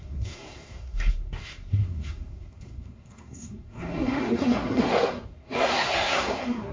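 Household handling noises: soft knocks and rubbing, then from about four seconds in two louder stretches of scraping and rustling that stop just before the end.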